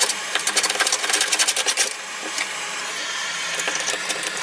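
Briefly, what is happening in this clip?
Hand scraper rasping along a car's underside, stripping softened underseal in irregular runs of short strokes, over the steady hiss of a gas blowtorch heating the underseal.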